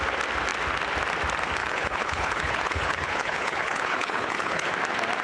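Audience applauding, a dense, steady clapping that holds at an even level.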